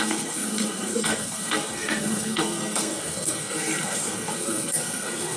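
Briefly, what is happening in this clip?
Close-up mukbang eating sounds: wet chewing, sucking and lip smacks from raw shrimp and rice eaten by hand, in many short, irregular clicks.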